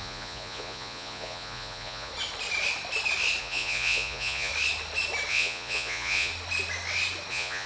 中路坑溪, 桃米里 Puli Township - Stream and Birdsong
Early morning, Bird calls, Brook
Zoom H2n MS+XY